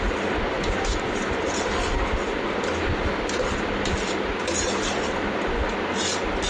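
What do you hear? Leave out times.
Steel ladle stirring soaked rice and tomato masala in a pressure cooker pot: steady scraping and rustling broken by frequent light clicks of the ladle against the pot.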